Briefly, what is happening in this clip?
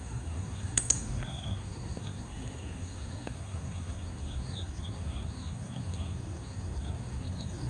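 Computer mouse clicks.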